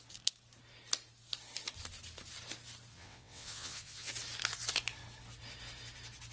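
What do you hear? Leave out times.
Kinesiology tape (RockTape) being peeled from its backing paper and laid on the skin: scattered sharp crackles.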